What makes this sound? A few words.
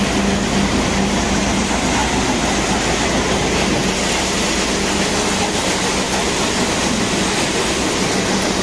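paddy thresher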